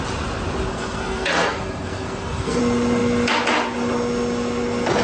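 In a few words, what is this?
car lift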